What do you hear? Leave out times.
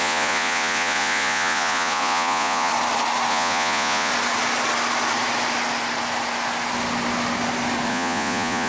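Marx Commodore Vanderbilt tinplate toy locomotive running on three-rail tin track with a long string of tin lithographed cars: a continuous motor whir and rattle of metal wheels on the rails over a steady low hum. It swells louder several times as the train passes close by.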